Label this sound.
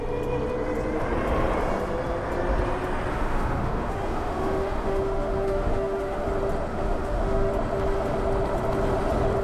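e-bike motor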